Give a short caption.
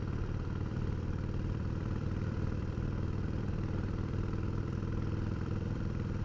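1988 Harley-Davidson Heritage Softail's Evolution V-twin engine running steadily as the motorcycle and sidecar cruise along the road.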